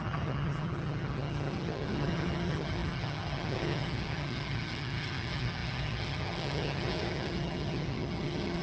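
DAF XF truck's diesel engine running steadily at low revs while the truck manoeuvres slowly.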